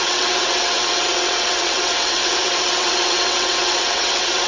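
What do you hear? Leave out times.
DeWalt benchtop thickness planer running with a steady whine.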